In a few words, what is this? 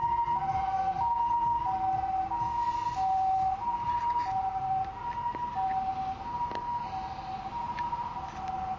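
ambulance siren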